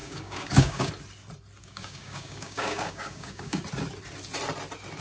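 Cardboard box and packaging being handled and rustled, with one sharp thump a little under half a second in.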